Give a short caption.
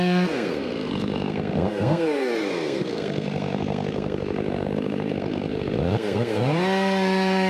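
Stihl MS 500i chainsaw cutting at full throttle through the base of a large tree trunk in a felling cut. The engine note sags and climbs again several times as the bar loads and frees in the cut.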